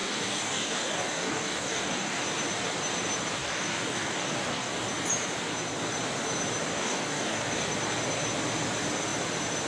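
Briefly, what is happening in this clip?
Textile double jigger dyeing machines and their electric drive motors running in a dye house.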